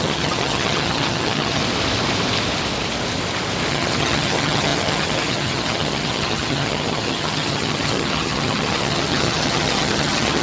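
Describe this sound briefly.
Stream water rushing steadily past a fish trap's bamboo poles, stones and net, a continuous even noise with no breaks.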